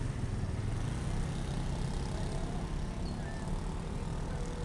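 Steady low rumble of road vehicles and engines, with no single event standing out.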